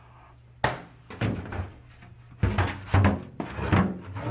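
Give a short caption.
Large plastic water jugs being handled on a hard floor: a run of irregular knocks and thumps.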